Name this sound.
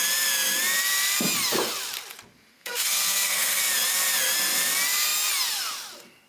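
power drill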